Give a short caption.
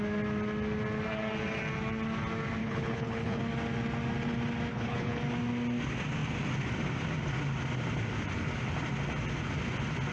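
Mazda RX-8's Renesis 13B two-rotor Wankel rotary engine at full throttle through an Agency Power aftermarket exhaust, heard inside the cabin. The revs climb and drop at three upshifts.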